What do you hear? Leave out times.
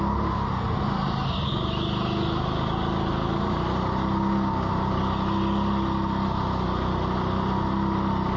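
Go-kart engine running hard at an onboard position, its note rising and falling as the kart accelerates and lifts through the corners, with tyres squealing now and then on the slippery floor.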